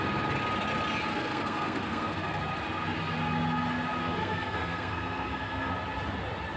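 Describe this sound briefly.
Class 66 diesel locomotive passing at the head of a freight train.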